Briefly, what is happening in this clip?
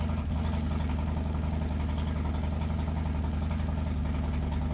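Harley-Davidson Dyna's V-twin started from cold on the electric starter. It catches almost at once after a brief crank and runs at a steady idle.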